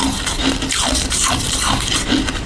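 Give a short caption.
Hard ice cubes being bitten and chewed close to the microphone: a dense, unbroken run of sharp cracks and crunches as the ice breaks between the teeth.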